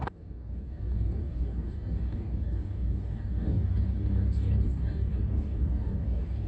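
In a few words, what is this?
vehicle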